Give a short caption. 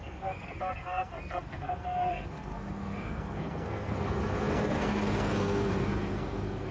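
A bus driving past at close range.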